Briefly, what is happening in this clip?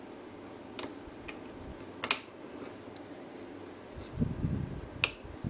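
Sharp, irregular plastic clicks, about a dozen, as a plastic hook knocks against the clear plastic pegs of a rubber-band bracelet loom and works the bands over them.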